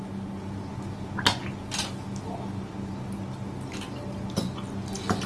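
Plastic squeeze bottle of dressing squeezed over a bowl of noodles, giving a few short squishy squirts and clicks, over a steady low room hum.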